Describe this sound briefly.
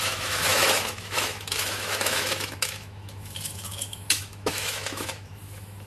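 Hard, crunchy candied peanuts being swept by hand across a ridged metal baking tray and dropped into a small glass jar, rattling and clattering in irregular bursts with a few sharp clicks.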